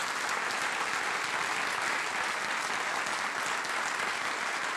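Audience applauding steadily at the end of a lecture: many hands clapping at once.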